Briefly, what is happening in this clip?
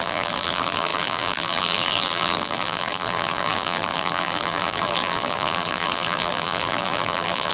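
Butter sauce simmering in a pot, a steady bubbling, with a few short clicks.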